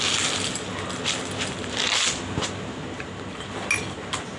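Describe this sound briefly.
White powder poured from a glass jar into a glass bowl of banslochan (bamboo silica) chunks.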